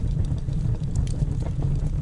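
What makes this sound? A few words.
wood fire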